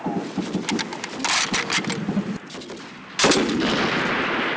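Metal clicks and clatter as an M249 light machine gun is handled, then about three and a half seconds in a loud burst of machine-gun fire with a long echo trailing off.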